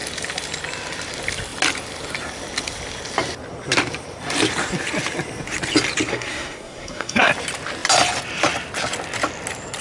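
Frozen eggs being cracked against the rim of a small metal camp frying pan and a utensil clinking and scraping in the pan: a scatter of sharp knocks and clicks, the loudest about seven and a half seconds in.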